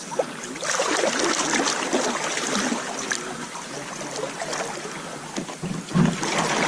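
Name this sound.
canoe paddle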